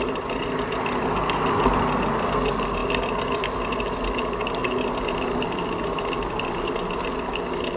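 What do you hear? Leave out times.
Steady rolling and rattling noise of a bicycle riding along a concrete sidewalk, heard through a camera mounted on the bike.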